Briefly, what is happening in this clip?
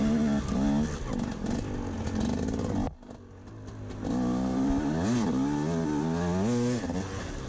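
Dirt bike engine heard from on board, revving up and down over and over as the bike is ridden hard.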